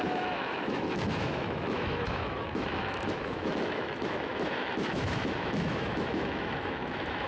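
Fireworks going off in a dense, continuous barrage: many bursts and crackling pops overlapping with no pause.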